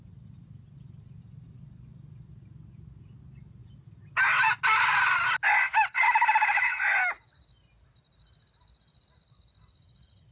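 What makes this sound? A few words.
rooster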